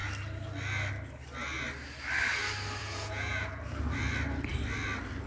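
A crow cawing repeatedly, a series of about eight harsh caws, the loudest about two seconds in.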